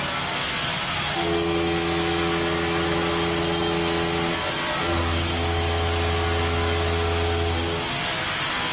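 CNC stone milling centre cutting marble under water spray: a steady hiss of the wet cut over a low motor hum that changes pitch every few seconds as the machine moves.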